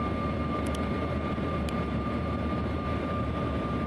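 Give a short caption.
Cabin noise aboard a Bombardier CRJ-900 on approach with flaps extended: a steady rush of airflow and the hum of its rear-mounted turbofan engines, with a steady high whine.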